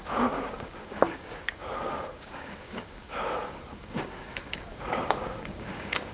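A mountain biker breathing hard while riding, a heavy breath about every second and a half, with scattered sharp clicks and rattles from the bike.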